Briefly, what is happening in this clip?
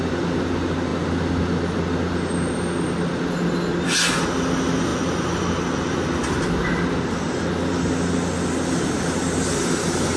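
Nankai 7100/10000 series electric train standing at the platform, its onboard equipment humming steadily.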